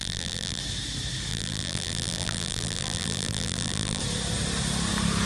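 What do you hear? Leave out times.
Two motor vehicles passing by.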